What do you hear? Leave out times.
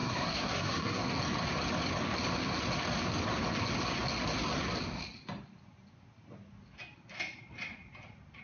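Hand-cranked steampunk cocktail shaker being cranked.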